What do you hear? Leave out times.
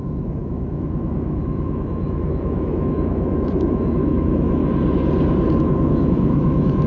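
Diesel freight locomotives approaching, their low rumble growing steadily louder.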